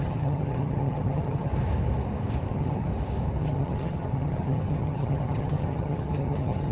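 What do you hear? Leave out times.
Inside a double-decker bus cruising at steady speed on an expressway: a steady low engine drone and tyre and road noise, with a constant hum and small ticks and rattles from the body throughout.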